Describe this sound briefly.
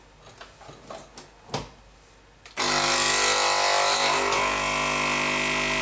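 A few light clicks and knocks.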